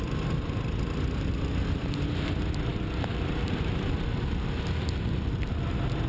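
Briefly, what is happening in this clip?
Rental kart engine running at speed on a wet track, heard from an onboard camera, under a steady wash of tyre spray and wind noise on the microphone. The engine note rises and falls a little, with a few faint ticks.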